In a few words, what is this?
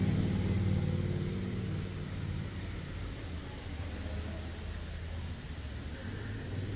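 car engine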